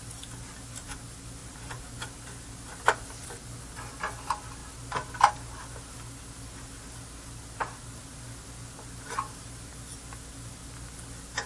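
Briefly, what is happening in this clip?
Irregular clicks and clinks of hand tools and small metal hardware being handled, a few sharp knocks among lighter taps, over a steady low hum.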